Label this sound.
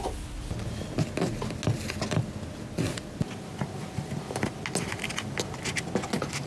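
wet wipe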